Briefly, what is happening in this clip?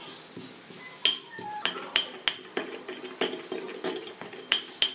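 Stone pestle crushing and grinding garlic and shallots into a paste in a stone mortar (ulekan and cobek). Stone scrapes on stone.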